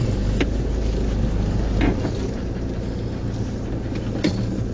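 Camping-car engine running at low speed, heard from inside the cab as a steady low rumble, with a sharp click about four and a half seconds in.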